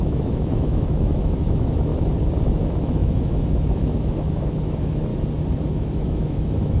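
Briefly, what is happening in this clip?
Speedboat engine running steadily under heavy wind noise on the microphone.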